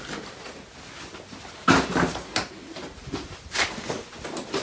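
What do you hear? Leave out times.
Scattered footsteps and rustling.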